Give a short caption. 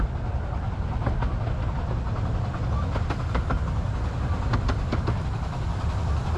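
Romney, Hythe and Dymchurch Railway 15-inch gauge train running along the track: a steady rumble with the wheels clicking over the rail joints.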